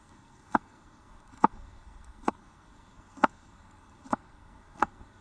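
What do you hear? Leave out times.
Broad-bladed kitchen knife chopping green vegetables on a wooden cutting board.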